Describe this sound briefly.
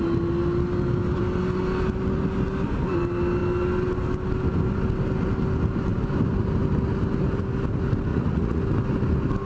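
Yamaha FZR sport bike's inline-four engine pulling at high revs at highway speed, its pitch climbing slowly.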